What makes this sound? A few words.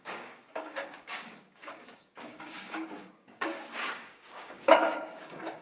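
putty blade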